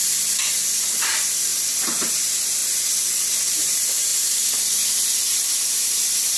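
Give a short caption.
Small cubes of pork sizzling steadily in oil in a wok over a gas flame, the meat rendering its own fat.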